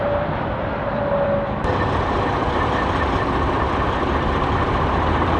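Steady rumble of heavy trucks and road traffic, with a faint thin hum above it; the background shifts slightly about one and a half seconds in.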